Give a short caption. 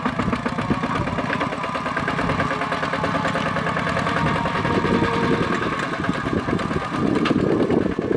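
Single-cylinder diesel engine of a Kubota RT140 two-wheel walking tractor running under load while pulling a heavily loaded straw trailer, a steady fast chugging with a few louder surges.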